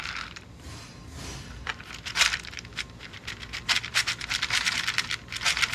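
Dry cat kibble scraping and rattling in a plastic bowl as a hand stirs it. From about three and a half seconds in, a quick run of crisp clicks follows, a cat crunching the kibble, while the bowl is nudged about.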